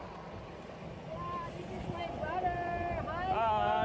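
A man's voice, with long drawn-out pitched notes in the second half, over wind buffeting the microphone.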